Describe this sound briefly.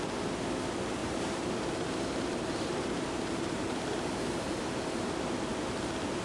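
Steady room noise: an even hiss with a faint low hum beneath it, with no distinct events.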